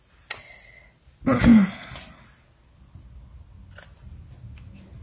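A short breathy sigh about one and a half seconds in, then a single scissors snip about four seconds in as the ends of a satin ruched ribbon are trimmed, with a few light handling clicks.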